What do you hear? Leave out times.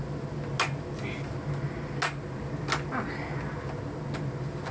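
Light clicks and taps of plastic solar-cable plug connectors and corrugated plastic conduit being handled as the panel cables are plugged together for a parallel connection.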